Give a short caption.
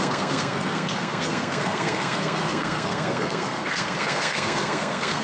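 Dry leaf litter rustling and crackling as two young macaques wrestle and roll on it.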